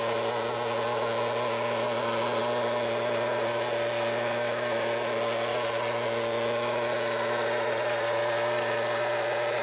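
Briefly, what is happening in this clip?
Portable thermal fogging machine's pulse-jet engine running with a loud, steady, unbroken drone as it blows out insecticide fog against mosquitoes.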